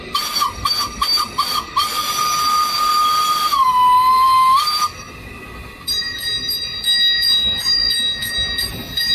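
Steam whistle of a 1914 Arnold Jung steam locomotive blown by hand from the cab: several short toots, then one long blast that drops in pitch for about a second before it cuts off. In the second half a quieter, higher steady tone with a fast, regular ticking runs on.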